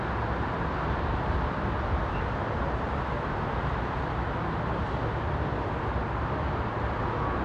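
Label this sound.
street ambience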